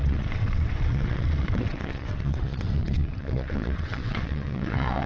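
Wind buffeting the microphone of a camera moving at riding speed, a steady low rumble, with occasional clicks and knocks over the top.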